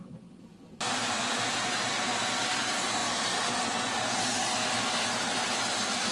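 A vacuum hose sucking up sawdust from CNC-cut plywood: it starts suddenly about half a second in, runs steadily, and cuts off abruptly near the end. Before it there is only a faint low hum.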